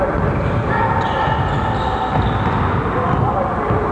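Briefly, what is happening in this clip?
Basketball game sound in a sports hall: a ball bouncing on the court, with players' voices and brief high squeaks.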